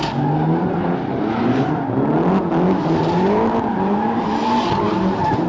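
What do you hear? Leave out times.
Several drift cars sliding in tandem. Their engines rev up and down again and again while the tyres squeal and skid.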